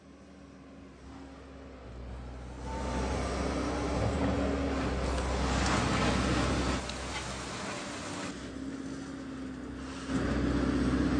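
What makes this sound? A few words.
excavator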